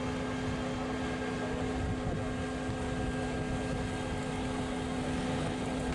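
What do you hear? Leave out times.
Engine-driven blower of a jeep-mounted pesticide mist sprayer running steadily, a constant drone at one unchanging pitch, mixed with the jeep driving slowly over rough ground.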